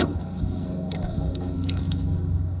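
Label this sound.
fish splash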